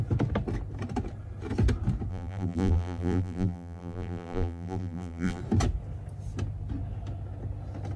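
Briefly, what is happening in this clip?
Irregular clicks, knocks and plastic rattles as the instrument cluster of a BMW X5 E70 is pried and worked loose from the dashboard behind the steering wheel.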